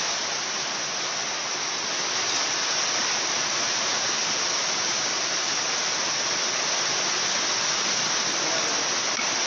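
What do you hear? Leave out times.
A steady, even hiss.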